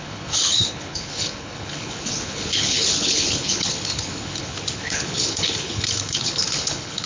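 Mustard seeds frying in hot oil and ghee in a steel pan: a soft sizzle with scattered sharp pops and crackles, which come more often in the second half.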